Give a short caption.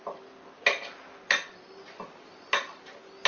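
Knife blade knocking against a glazed clay dish while cutting cubes of margarine into smaller pieces: about a dozen sharp, irregular clicks.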